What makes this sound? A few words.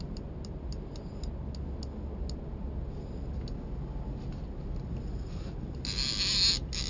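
fishing reel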